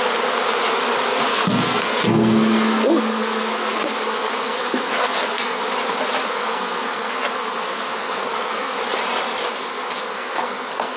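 Honeybees buzzing around an opened hive in a steady hum, with a few sharp knocks as the wooden hive boxes are handled.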